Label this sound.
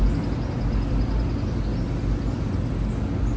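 wind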